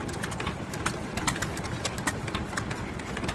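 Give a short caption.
Small vintage stationary engine running and belt-driving a miniature drum mixer.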